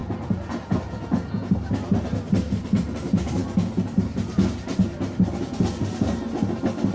Israeli Prime Minister Residence, Jerusalem - Crime Minister Protest
Tens of thousands of demonstrators gathered for a final protest, 3 days before the election, in front of the official residence of the corrupt Israeli Prime Minister, Netanyahu. A demonstration that marks 9 consecutive months of popular protest across the country that led to the overthrow of the government. The demonstrators are demanding a change of government, the preservation of democracy and the prosecution of Netanyahu for bribery, fraud and breach of trust.
מחוז ירושלים, ישראל